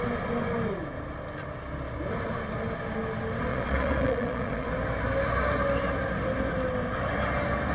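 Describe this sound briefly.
Fat Truck off-road vehicle's engine running under load as it crawls over rock moguls, its revs dropping and rising again several times.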